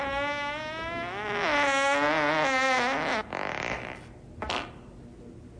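A person farting: one long, drawn-out fart whose pitch wavers up and down for nearly four seconds. It is followed by two short puffs about a second apart.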